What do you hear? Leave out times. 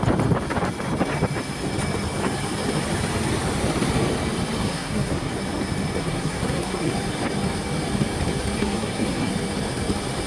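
Motorcycle riding at speed: dense wind and road rumble over the microphone, with the engine running.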